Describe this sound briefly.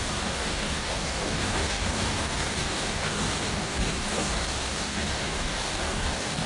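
Steady rain falling, with the taps of individual drops on surfaces audible through the continuous hiss.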